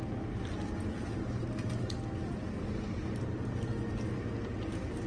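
Steady low machinery hum filling the room, with a few faint clicks of a knife against the cutting board as beef liver is sliced.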